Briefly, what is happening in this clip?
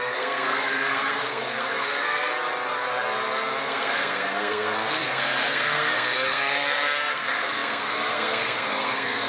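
Several classic two-stroke racing motorcycles revving hard one after another, many engine notes overlapping and rising and falling in pitch as the bikes accelerate past.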